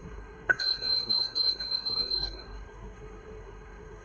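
A short key tone as OK is tapped on the HOMSECUR HDK SIP(B19) video intercom's touchscreen monitor. It is followed by the intercom's buzzer beeping seven times in quick succession, about four beeps a second, which confirms that all stored IC card users have been deleted.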